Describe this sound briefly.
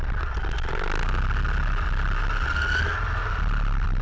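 Radio-controlled race car's motor running at speed, heard through the camera's waterproof case on the car's body: a whine that rises and falls several times with the throttle, over a steady low rumble.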